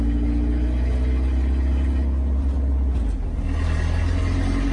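Straight-piped exhaust of the Corvair-bodied Chevy S10 running loud and steady while driving, with a deep drone and a pitch that shifts a little about three and a half seconds in.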